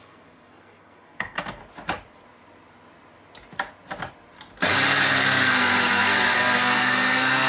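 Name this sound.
electric grinder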